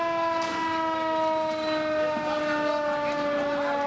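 Fire truck siren holding one long note that slowly falls in pitch, with a couple of short knocks.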